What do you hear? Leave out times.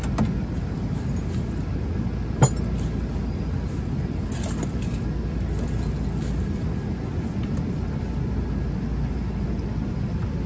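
Steady low rumble of wind buffeting the microphone.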